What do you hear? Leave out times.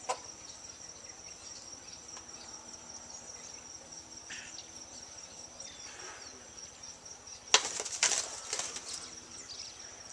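Von der Decken's hornbills pecking and fluttering at their own reflection in a bathroom mirror over a sink.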